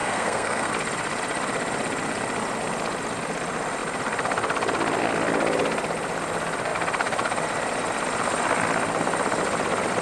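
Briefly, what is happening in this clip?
Aircraft turbine engine spooling up.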